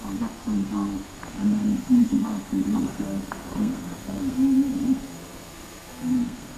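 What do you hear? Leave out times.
Podcast speech played from an iPod through a homemade loudspeaker made of a plastic recycling bin, a neodymium magnet and a 600-turn coil. The voice comes out thin and muffled, squeezed into a narrow low band, so that the words are hard to make out.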